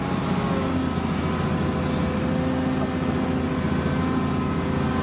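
Radio-controlled model vehicles running: a steady motor whine of several tones drifting slightly in pitch, over a low hum.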